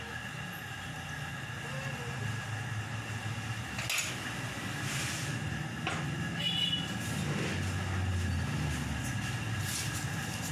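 An engine running in the background, a steady low rumble that grows a little louder over the seconds, with a few light clicks mixed in.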